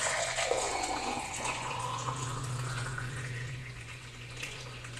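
Hot dried-ginger coffee poured from a steel pan into a tall glass: a faint, steady liquid stream that tapers off about four seconds in.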